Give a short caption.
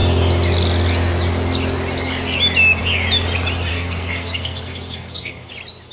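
Small birds chirping and singing over a low steady drone.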